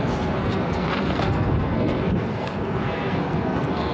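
Steady outdoor background noise with wind on the microphone, and a few faint, short sounds about a second in.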